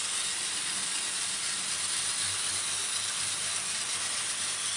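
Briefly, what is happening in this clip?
OO gauge model trains running: a steady whir of small electric motors and the rumble of metal wheels on rail.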